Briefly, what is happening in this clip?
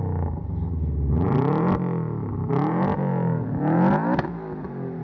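2003 Subaru WRX's turbocharged flat-four engine revved several times at the exhaust, its pitch climbing and falling with each blip. It runs with a freshly fitted up-pipe in place of a cracked one that had kept the car from boosting fully.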